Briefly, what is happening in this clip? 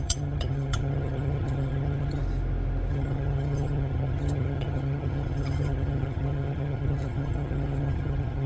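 A steady low machine hum.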